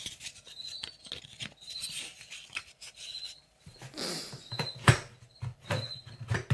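Hands rummaging through packaging and small instrument cases: scattered rustling and light clicks, a longer rustle about three and a half seconds in, then one sharp click a second later.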